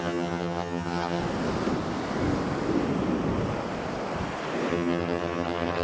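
Ocean surf breaking and washing up the sand, a steady rush, with wind rushing over the microphone.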